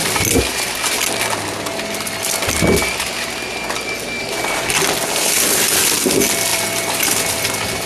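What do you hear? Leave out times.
Shark upright vacuum cleaner running on carpet.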